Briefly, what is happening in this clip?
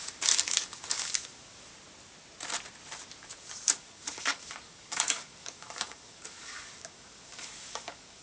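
Plastic packaging being handled: crinkling and rustling.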